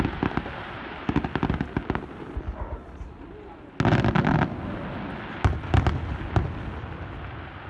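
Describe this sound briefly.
Aerial fireworks shells bursting in a rapid, irregular string of loud bangs.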